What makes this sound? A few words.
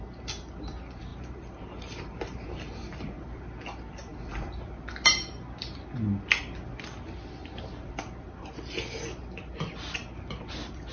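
cutlery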